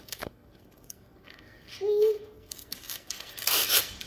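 Gift-wrapping paper crinkling and tearing as a small child pulls at it, with a loud rip near the end.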